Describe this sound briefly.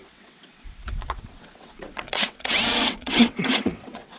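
Cordless Milwaukee drill/driver driving screws into the wood behind the siding to fix a camera mount.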